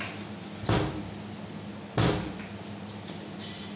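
Wooden kitchen cabinet doors knocking shut twice, about a second and a half apart, the second knock louder.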